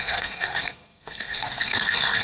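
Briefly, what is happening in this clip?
Sugar, olive oil and lemon juice being stirred together into a scrub: a gritty, rasping scrape of sugar grains.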